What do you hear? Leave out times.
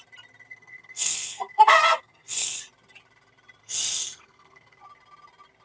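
Pahari desi chickens clucking.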